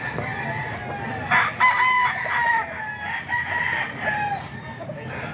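Gamefowl roosters crowing: one loud crow starts about one and a half seconds in and lasts about a second, with other roosters crowing more faintly before and after.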